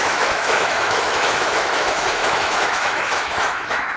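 Audience applauding: dense, steady clapping that begins to thin out near the end.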